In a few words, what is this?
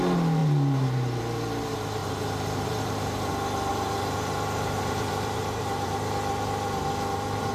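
car engine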